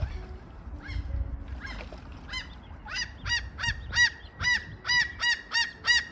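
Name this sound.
gull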